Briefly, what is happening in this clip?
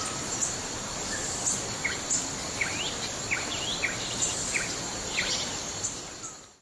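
Woodland ambience: a steady hiss under a thin, high insect-like drone.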